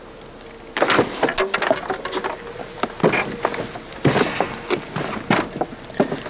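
Irregular clicks, knocks and rustles of an angler moving about in a small fishing boat and handling a freshly caught bluegill, starting about a second in, with one sharp click soon after.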